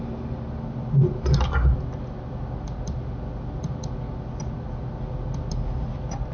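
Computer mouse button clicks, single and in quick pairs, over a low steady hum, with a few dull low thumps about one and a half seconds in.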